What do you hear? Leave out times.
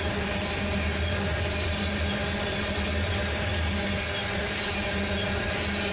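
Freight train of tank cars rolling past.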